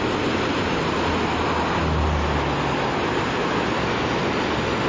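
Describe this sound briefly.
Water rushing over the falls at Dundee Dam on the Passaic River: a loud, steady, even rush with no break.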